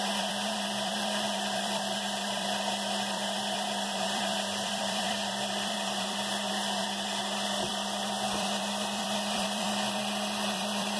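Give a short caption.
Rotary carving tool with a coarse bit running steadily, a constant hum over a hiss, as it grinds the chalcedony cap off a fire agate.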